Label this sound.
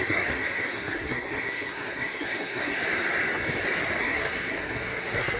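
jet engine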